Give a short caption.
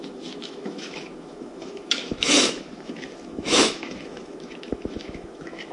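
Ainu dog gnawing a hard white bone-shaped chew treat: a run of sharp clicks and crunches of teeth on the chew.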